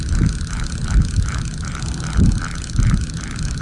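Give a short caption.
Fishing reel being cranked to retrieve the line.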